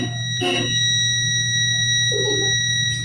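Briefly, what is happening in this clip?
ANENG M118A multimeter's continuity buzzer sounding a steady high beep while its probes bridge the commutator bars of a vacuum cleaner armature. The beep shows low resistance, about 0.1 ohm, between the bars through the winding.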